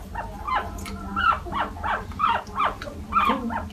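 Guinea pig squeaking in a rapid run of short calls, each falling in pitch, several a second, while it is held and rubbed during a bath.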